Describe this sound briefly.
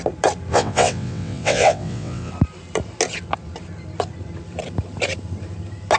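Metal spatula scraping and clanking against a large metal wok while stir-frying noodles and greens.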